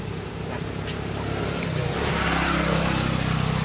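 A motor vehicle passing, its engine and road noise swelling to its loudest about three seconds in and then fading, over a steady low engine hum.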